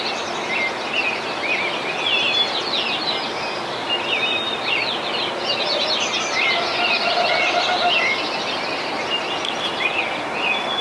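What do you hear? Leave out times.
Many small birds chirping and trilling at once, a dense, unbroken tangle of quick, high calls.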